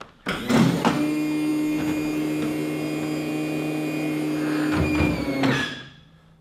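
Hydraulic landing-gear pump running steadily for about five seconds as the custom nose gear is lowered. It comes in about half a second in with a knock or two and then stops.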